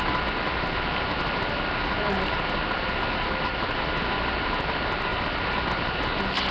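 Steady loud background hiss with a faint steady hum, and two light clicks about six and a half seconds in.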